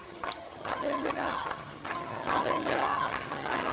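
A crowd of Argentina football supporters marching and shouting. Many young men's voices cheer and call out over one another.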